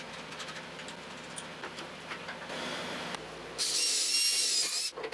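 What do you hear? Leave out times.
Cordless drill running in three bursts.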